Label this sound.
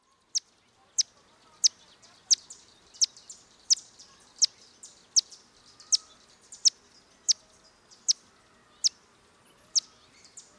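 bird, wolf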